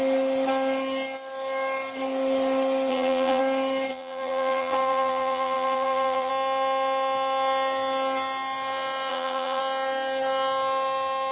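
Homemade CNC router's spindle running with a steady whine while a small end mill cuts an aluminium bar. It first cuts a hole, then mills around the bar's end, and the cutting note changes briefly about four seconds in.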